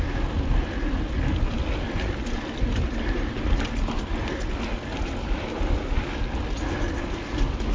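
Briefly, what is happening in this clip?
Mountain bike rolling along a path of concrete slabs: a steady rumble and rattle of tyres and bike, with a few sharp knocks as it jolts over slab joints, and wind on the microphone.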